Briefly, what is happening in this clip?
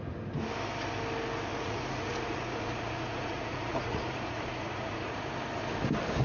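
Komatsu 835 forwarder's diesel engine running steadily while the hydraulic crane works a load of logs.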